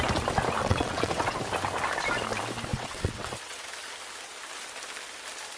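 Clatter of a collapsing wall of small blocks: a dense patter of many small impacts over a low rumble that dies down. About two-thirds of the way through the rumble cuts off, leaving a faint crackling hiss.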